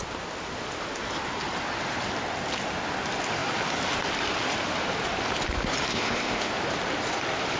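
Steady wash of sea surf and lapping water at a coral-rubble shore, with a few scattered clicks and crunches from footsteps on the coral gravel.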